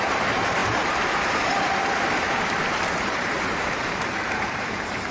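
Arena audience applauding steadily, the clapping easing off a little toward the end.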